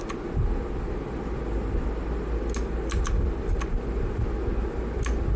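Keys of an RK61 60% mechanical keyboard clicking as they are pressed one at a time, about ten presses in three small groups with pauses between.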